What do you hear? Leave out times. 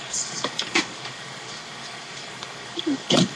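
A few separate clicks and knocks of small craft-kit pieces being handled.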